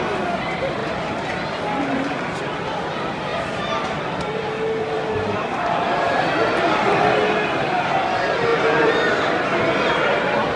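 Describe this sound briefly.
Football stadium crowd of many voices talking and calling at once.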